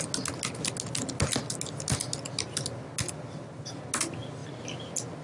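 Typing on a computer keyboard: a quick run of keystrokes over the first two seconds, then a few scattered single key presses.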